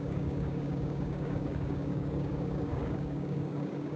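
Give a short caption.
Yamaha V-Max motorcycle's V4 engine running at a steady cruise, its drone holding one pitch.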